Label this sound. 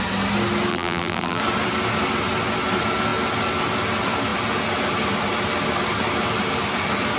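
food processor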